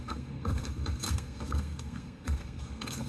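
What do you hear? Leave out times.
Irregular small clicks, taps and rattles of hands handling small screws, a hex key and plastic parts against a carbon fibre drone frame on a cutting mat.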